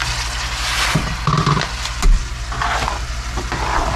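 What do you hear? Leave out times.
Ground beef with taco seasoning and water sizzling in a skillet while a spatula stirs and scrapes it.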